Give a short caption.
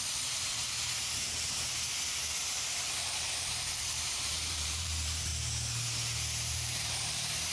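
Astro Euro Pro HE gravity-feed paint spray gun spraying a coat of paint onto a car panel.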